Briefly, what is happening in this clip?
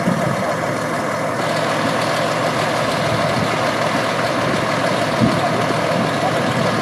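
Fire engine idling steadily.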